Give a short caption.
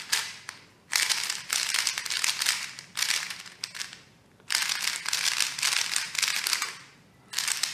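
QiYi MS 3x3 magnetic speed cube getting its first turns out of the box: a fast, continuous run of plastic clicks as its layers are turned, in four bursts with short pauses between them.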